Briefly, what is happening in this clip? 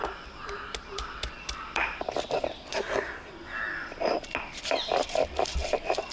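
A stone roller knocking and grinding on a flat stone grinding slab, crushing fresh ginger with irregular sharp knocks and scrapes. Crows cawing in the background.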